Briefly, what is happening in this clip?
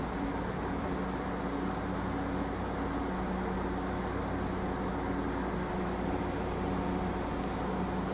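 Steady hum of a light rail car's electrical equipment with running noise, heard inside the driver's cab.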